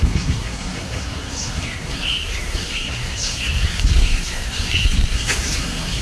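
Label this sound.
bird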